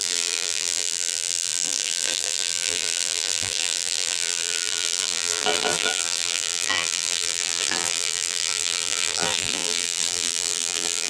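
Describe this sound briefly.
Hot oil in an aluminium pot.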